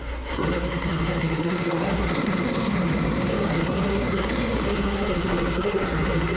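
Industrial sewing machine running steadily, a fast mechanical hum that fades in and holds.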